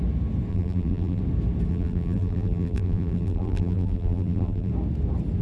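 Steady roar of a jet airliner's cabin on descent: engine and airflow noise heard from a window seat, with a faint steady hum over it.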